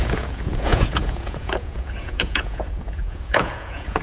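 Screwdriver prying at the plastic screw cover on a seatbelt anchor: scattered light clicks and scrapes of tool on plastic, with one sharper click about three and a half seconds in.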